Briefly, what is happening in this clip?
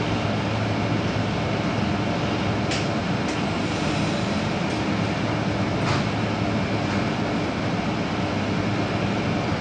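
Menumaster commercial microwave oven running with a steady hum, with a few faint ticks.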